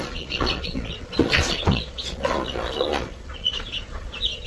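Young, partly feathered chicks peeping faintly from a cardboard carrier box in short, repeated chirps, with scattered rustles and clicks as the box is opened and one chick is lifted out.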